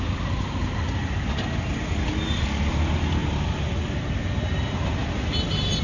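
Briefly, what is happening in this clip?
Street traffic noise.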